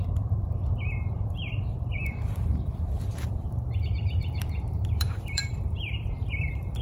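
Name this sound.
bird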